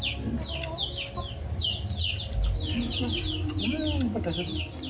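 Chickens calling: a steady stream of short, high, downward-sliding chirps, several a second, with some lower clucks around the middle.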